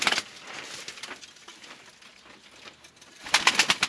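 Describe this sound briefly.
Domestic crested pigeons (öntepe and çifttepe) cooing over and over.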